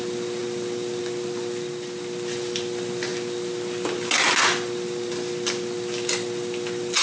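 Duct tape being pulled off the roll for wrapping: two quick rips about four seconds in and another near the end, over a faint steady two-note hum.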